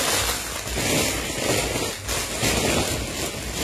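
Clear plastic bag crinkling and rustling as garments are pulled out of it, with a few sharper crackles.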